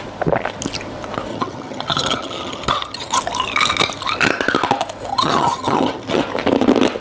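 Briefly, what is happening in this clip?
Freezer frost ice being bitten and chewed close to the microphone: a dense run of crisp, repeated crunches.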